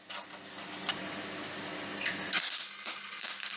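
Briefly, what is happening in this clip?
Small steel lock and key parts being worked by hand on a steel bench: scattered sharp metallic clicks and taps.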